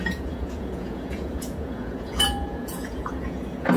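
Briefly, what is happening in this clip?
Tableware sounds during a noodle meal.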